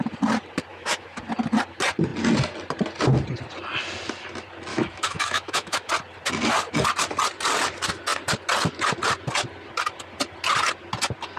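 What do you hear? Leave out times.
Notched steel trowel scooping thinset mortar from a bucket and spreading and combing it across the back of a floor tile: a quick, uneven run of short scrapes and taps.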